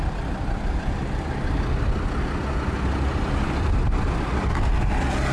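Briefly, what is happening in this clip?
Land Rover Discovery 2's 2.5-litre inline-five turbodiesel idling steadily.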